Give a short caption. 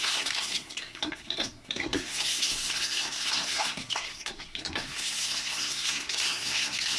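Bathroom sink faucet running.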